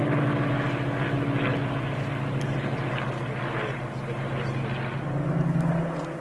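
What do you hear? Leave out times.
Three Merlin V12-engined WWII fighters, a Hawker Hurricane and two Spitfires, flying over in close formation: a steady, deep propeller-engine drone.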